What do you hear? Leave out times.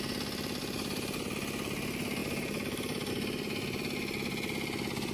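Engine of a turtle tiller (pagong hand tractor) running steadily and loudly while it works a flooded rice paddy.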